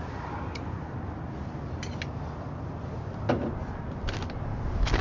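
A metal spoon clicking and clinking against a cast-iron Dutch oven as chopped garlic is spooned into the sauce: a few separate sharp clicks, the loudest about three and a half seconds in, over a steady low background rumble. A quicker run of clicks starts near the end.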